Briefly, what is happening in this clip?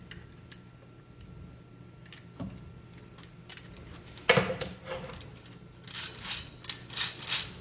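Antique cast-iron hand-cranked peach peeler being worked.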